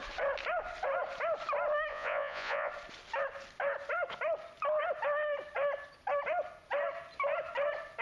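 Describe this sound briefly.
Beagles giving tongue as they trail with noses down.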